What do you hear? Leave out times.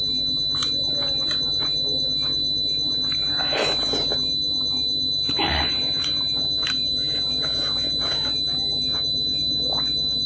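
Close-up eating sounds of dhido and chicken curry eaten by hand: soft chewing clicks and mouth noises, with about six louder smacks spread through. A constant high-pitched whine sits under them.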